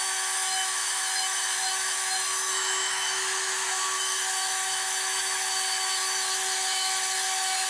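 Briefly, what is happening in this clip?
Ridgid cordless trim router with a groove bit running steadily while cutting a shallow groove in a wooden sign: an even whine over a hiss that holds one pitch throughout.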